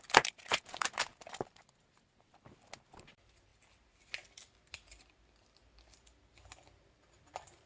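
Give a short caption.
Clear plastic photocard sleeves and binder pockets crinkling and clicking as cards are handled and slid into them.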